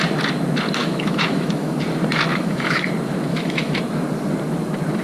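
A glossy plastic sticker sheet crinkling and crackling in the hands as stickers are peeled off it and pressed onto a notebook page: a string of short, irregular rustles.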